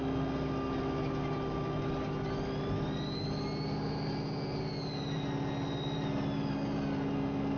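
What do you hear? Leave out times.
Alexander Dennis Enviro200 bus heard from inside the passenger saloon, its diesel engine running under a loud, high turbocharger whine.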